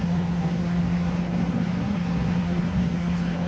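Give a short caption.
Fire engine's engine running at a steady speed, a constant low drone.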